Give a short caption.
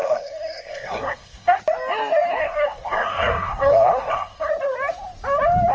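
A pack of beagles baying on a rabbit's track, several hounds' voices overlapping.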